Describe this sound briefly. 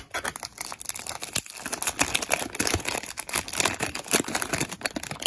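Thin clear plastic wrapping crinkling and rustling as it is handled and pulled off a puzzle cube, in a dense run of irregular crackles.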